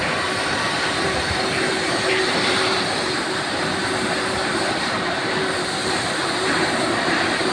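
Steady machinery noise in a barge-repair shipyard: an even hiss with a low drone and a faint steady hum underneath, unbroken throughout.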